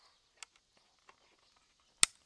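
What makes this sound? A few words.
forest ambience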